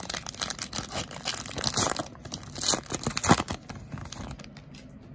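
Baseball card pack wrapper being torn open and crinkled by hand: a run of crackling rustles, loudest about two and three and a half seconds in, dying away near the end.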